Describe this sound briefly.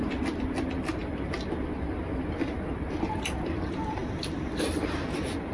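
Close-up eating sounds: rice and curry mixed and eaten by hand, with chewing, mouth noises and scattered crisp clicks over a steady low background hum.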